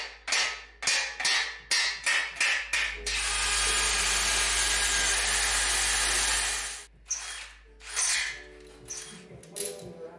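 A run of short scraping strokes, about two to three a second, then a cordless drill running steadily for about four seconds before cutting off, followed by more irregular scraping.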